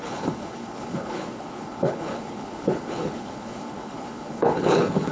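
Cleaver chopping raw chicken breast on a wooden cutting board: a few irregular knocks of the blade against the board, the loudest about four and a half seconds in.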